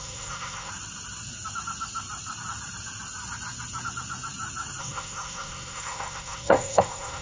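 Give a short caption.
Night chorus of insects, a steady high shrill.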